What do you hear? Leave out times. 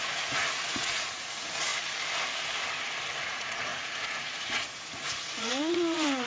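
Meat-and-vegetable stir-fry sizzling in a frying pan, in sauce just thinned with boiling water, while a wooden spatula stirs and scrapes through it.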